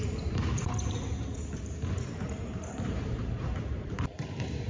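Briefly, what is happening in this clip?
Basketballs bouncing on a hardwood gym floor, a steady run of sharp thuds, with short high squeaks from sneakers on the court.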